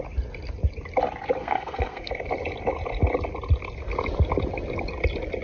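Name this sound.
pouring water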